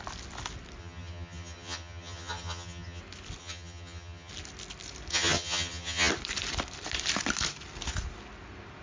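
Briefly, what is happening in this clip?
Hands handling bare printed circuit boards and their plastic packaging: irregular crinkling and rustling with sharp clicks of the boards.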